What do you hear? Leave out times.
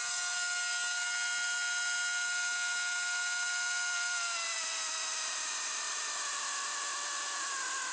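WEN 16-inch cordless electric chainsaw spinning up to a steady high whine.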